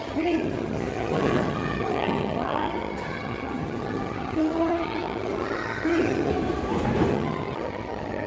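Indistinct voices in a large echoing hall, with several thuds scattered through, the clearest about one and a half, four and a half and six and a half seconds in.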